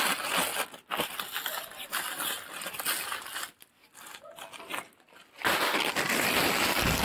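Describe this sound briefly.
Thin printed plastic broom sleeves crinkling as they are pulled down over grass brooms one after another, in bursts with short pauses between brooms.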